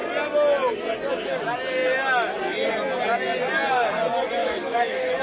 owinomarket, Kampala, Uganda - owino in
people selling used clothes from all over the world for 2000 ugandashilling, recorded with a zoom h2